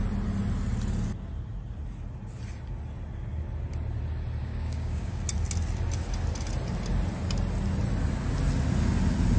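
Steady low background rumble with no speech, with a few faint ticks about five and a half seconds in.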